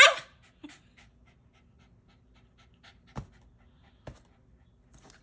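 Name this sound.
dog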